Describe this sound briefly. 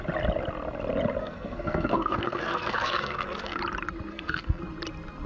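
Underwater noise picked up by a diver's action camera: water rushing and gurgling against the camera while swimming, with some wavering, muffled tones.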